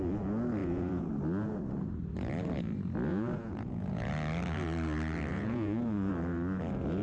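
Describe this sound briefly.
Honda CRF250R motocross bike's single-cylinder four-stroke engine ridden hard, revving up and dropping off again and again as the rider works the throttle and gears over jumps and ruts.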